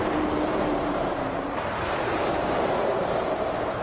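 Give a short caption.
Steady motorway traffic: articulated lorries and cars passing at speed, with continuous tyre roar and the engine tone of each passing lorry sliding down in pitch as it goes by.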